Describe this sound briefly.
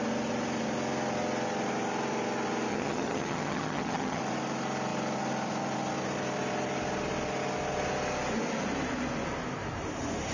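Ship's emergency generator diesel engine running loud and steady under its weekly start test, a hum of several steady tones over the engine noise.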